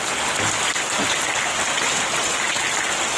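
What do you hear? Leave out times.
Steady rain: an even hiss scattered with many small, sharp drop impacts.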